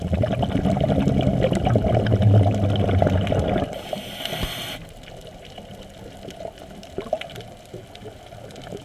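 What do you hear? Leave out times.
Muffled underwater rumble of bubbles and moving water, heard through the camera's housing.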